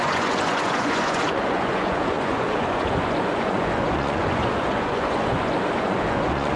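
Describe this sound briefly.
Shallow river rapids rushing over rocks close around the microphone, a steady churning rush of water.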